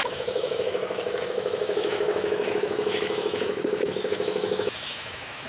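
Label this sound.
insects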